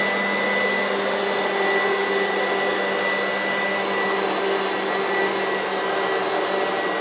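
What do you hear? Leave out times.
Wap robot vacuum cleaner switching on after a couple of clicks.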